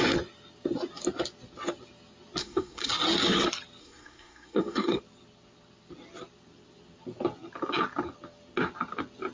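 Fingernails scratching and picking at a paper sticker on a cardboard box to peel it off, in short irregular scraping and peeling noises, the longest about three seconds in.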